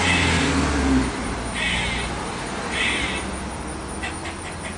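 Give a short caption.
Eastern gray squirrel giving its alarm calls: seven short, harsh caw-like calls.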